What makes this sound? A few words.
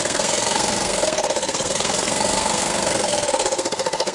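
engine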